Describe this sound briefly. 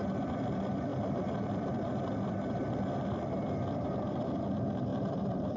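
Electric motor and propeller of an FMS 1400mm Pitts model biplane, heard from a camera on board the aircraft. It makes a steady buzz with rushing air, and faint tones in it rise and fall as the throttle changes. A thin high whine runs through most of it.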